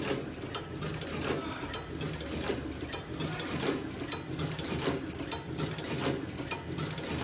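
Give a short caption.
Full servo double-end wire crimping machine running its automatic cycle, a steady, rapid run of mechanical clicks and clacks from its feed, cutting and crimping mechanisms as it processes wires and crimps terminals onto both ends.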